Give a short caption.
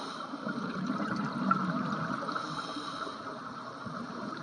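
Scuba breathing heard underwater.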